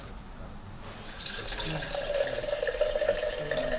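Vodka poured from a small glass bottle into a tall drinking glass: a steady trickling pour whose hollow tone grows stronger about halfway through.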